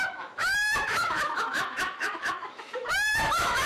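A woman laughing hard: loud, high-pitched cackling laughter in rapid repeated pulses, with a brief break before a second bout starts about three seconds in.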